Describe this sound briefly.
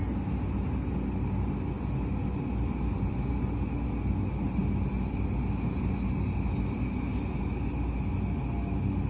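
Interior running noise of a JR Yamanote Line commuter train.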